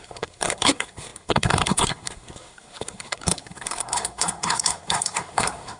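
A Sturmey Archer three-speed hub's threaded ball ring being unscrewed by hand: a run of sharp metallic clicks and rattles, densest about one and a half to two seconds in, then lighter clicking.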